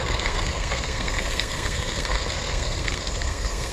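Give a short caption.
Bicycle tyres rolling over a gravel trail: a steady crackling crunch of gravel with a low rumble underneath.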